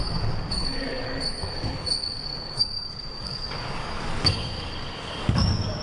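Futsal ball being kicked and played on a hardwood gym floor, with sharp knocks about two and a half and four seconds in and a dull thud near the end. A thin high-pitched whine runs under most of it.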